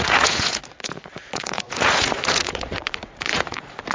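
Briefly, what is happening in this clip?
Irregular rustling and crackling handling noise from the phone's microphone rubbing and being moved against something close, in uneven bursts with many small clicks.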